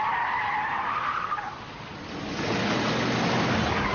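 A pickup truck's tyres squealing in a wavering screech. About halfway through this gives way to a rough skidding rush with engine noise underneath.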